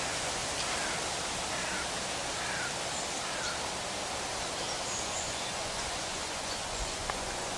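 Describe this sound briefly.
Steady outdoor background hiss with faint bird calls.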